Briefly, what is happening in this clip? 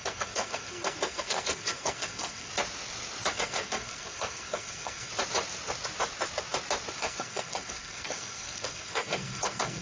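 Metal spoon clinking and scraping against an aluminium pot while stirring and mashing tomatoes and onions: a quick, irregular clatter of sharp taps.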